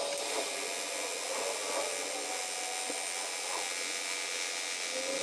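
TIG welding arc on stainless steel pipe: a steady soft hiss, with a couple of faint clicks just after the start.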